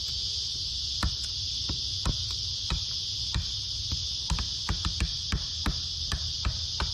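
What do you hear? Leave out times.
Steady high-pitched insect chorus throughout.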